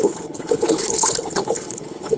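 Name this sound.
water lapping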